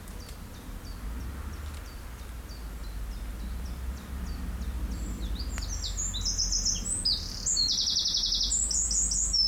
Haldon Belvedere, Exeter, UK - Haldon Belvedere- Devon Wildland
This recording was made using a Zoom H4N. The recorder was positioned in the bracken and rowan and beech woods just to the North of the Haldon Belvedere- Lawrence Castle. It had just stopped raining. This recording is part of a series of recordings that will be taken across the landscape, Devon Wildland, to highlight the soundscape that wildlife experience and highlight any potential soundscape barriers that may effect connectivity for wildlife.